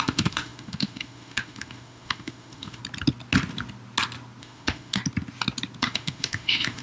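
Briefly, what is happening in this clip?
Typing on a computer keyboard: irregular runs of key clicks with short pauses between them, over a faint steady low hum.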